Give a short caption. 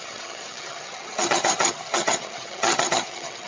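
Industrial sewing machine stitching leather in about nine short runs.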